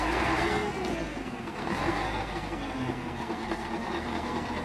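A heavy dump truck's diesel engine runs steadily as the truck tips its raised bed. A rush of sand sliding out of the bed is heard in the first second and again about two seconds in.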